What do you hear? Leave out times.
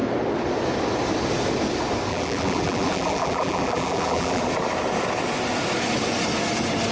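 Electric-locomotive-hauled container freight train running past close by, its wheels clattering steadily over the rail joints in a clickety-clack.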